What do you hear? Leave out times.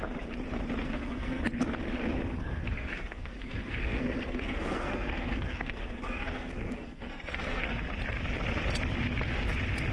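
Mountain bike descending a dry dirt and rock trail: a steady rush of tyre and wind noise with a low rumble on the chest-mounted microphone, and scattered sharp knocks from the bike over rocks and roots.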